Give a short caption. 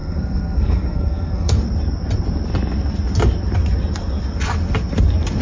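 Scattered light taps and scratches of a kitten's paws and claws on the cloth-covered cardboard edge of its pen, with a few sharper knocks among them. A faint steady high whine runs underneath.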